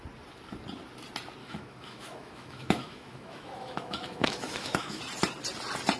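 Hand squeezing and mixing a mashed boiled potato and spice mixture in a stainless steel bowl: soft squelching with scattered clicks and taps against the bowl, more frequent in the second half, and one sharp click about three seconds in.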